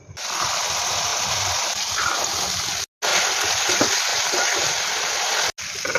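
Tomato and green-pea masala sizzling in an iron kadai while a spatula stirs it, a steady frying hiss with light scrapes, cut off abruptly twice.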